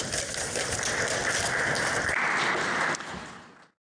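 Audience applauding, a dense patter of clapping that fades away near the end.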